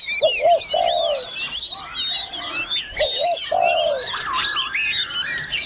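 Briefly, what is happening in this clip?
Many songbirds singing at once: a dense, unbroken tangle of quick high chirps, trills and whistles.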